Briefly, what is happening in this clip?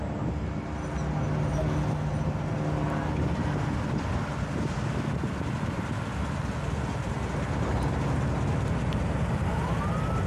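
Classic cars driving slowly past one after another, their engines running with a steady low hum.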